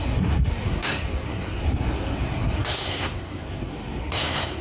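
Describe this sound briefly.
Steel motorcycle sprockets clinking as they are handled into place.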